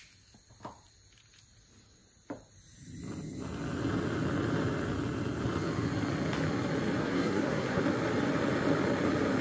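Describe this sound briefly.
A hand-held lighter clicks several times.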